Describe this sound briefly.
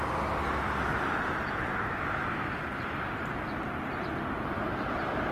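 Bombardier Dash 8 Q400 turboprop on final approach.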